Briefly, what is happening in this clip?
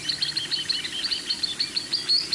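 A continuous chorus of fast, high-pitched chirping from small wild animals.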